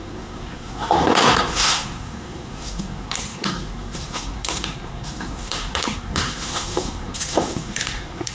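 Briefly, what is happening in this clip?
Hands handling scooter parts and their plastic packaging: irregular crinkling of plastic wrap and bags, with scattered clicks and light clinks of small hard parts.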